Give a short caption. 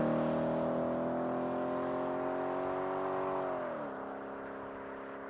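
Audi A6 4.2 V8 with its rear mufflers deleted, accelerating hard past on the road.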